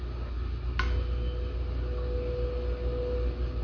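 A metal tuning fork struck once about a second in, with a short click, then ringing with one faint, steady pure tone that does not die away.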